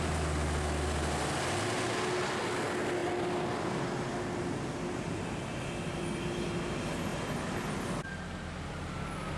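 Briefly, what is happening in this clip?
Heavy road traffic with buses passing close by: diesel engines running and tyre noise swelling and fading as each goes past.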